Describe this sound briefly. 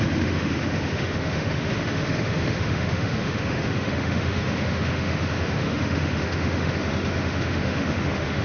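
Mahindra Arjun Novo 755 tractor's diesel engine running steadily as the tractor drives slowly, heard from the driver's seat.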